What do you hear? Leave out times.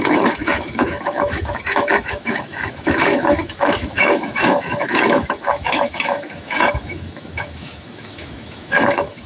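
Maremma sheepdog puppies eating from plastic bowls, with a dense, irregular clicking and clattering of food and bowls.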